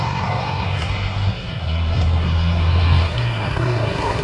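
Bajaj Pulsar RS200 motorcycle engine running steadily at low revs. Its note drops for a moment about one and a half seconds in and shifts again after about three seconds.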